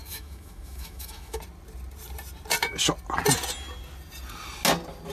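Metal stove parts clinking and knocking as they are handled: a few sharp clinks about two and a half to three and a half seconds in, then two louder knocks near the end.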